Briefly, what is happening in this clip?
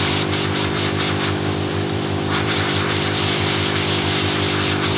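Heat gun running steadily with a small nozzle fitted.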